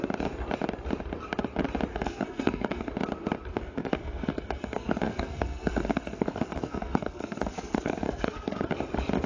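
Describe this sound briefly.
A fireworks barrage going off continuously.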